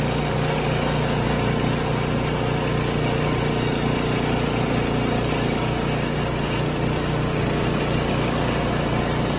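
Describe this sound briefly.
Timbery M100 portable bandsaw mill running with its gas engine under load as the band blade saws through a timber.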